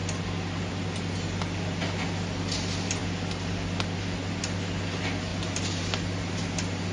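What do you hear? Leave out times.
TIG tack welding on a round steel wire grill grate: a steady low electrical hum with scattered sharp ticks and crackles as the torch tacks the rods to the rim.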